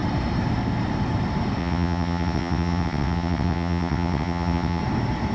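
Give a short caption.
Natural gas compressor station running loudly and without a break: a dense, steady low rumble with thin steady whining tones over it.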